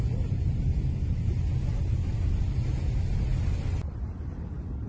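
Wind buffeting the microphone: a loud, steady low rumble with hiss over it. About four seconds in it cuts to another recording of the same kind, slightly quieter and with less hiss.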